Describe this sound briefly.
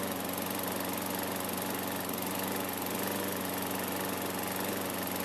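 Briggs & Stratton 5 HP single-cylinder four-stroke engine on a Poulan push mower running on its own after a cold start.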